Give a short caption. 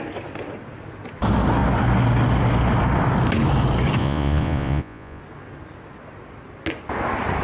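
BMX bike on concrete: tyres rolling with a rushing noise, broken by about five sharp knocks of the wheels landing on and hitting a concrete box. The rolling noise cuts in and out abruptly several times.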